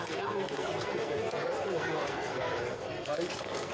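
Chatter of several people talking at once, overlapping voices with no single clear speaker, and a few faint sharp clicks.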